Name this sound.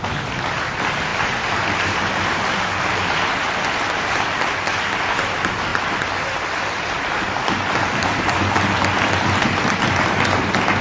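applause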